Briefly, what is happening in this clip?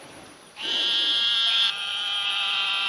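High buzzing trills from a small weedy pond, taken for frogs calling.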